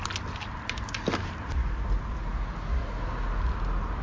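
Low rumble of traffic crossing the highway bridge overhead, building up after a couple of seconds. Near the start come a few light clicks and rattles from clipping a hand-held fish scale onto a bass.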